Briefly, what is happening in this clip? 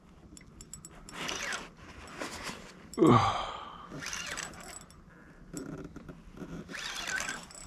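A man breathing hard while straining to bring in a hooked fish on rod and reel: several heavy breaths and sighs.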